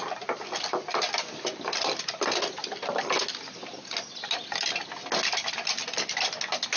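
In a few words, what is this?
marionette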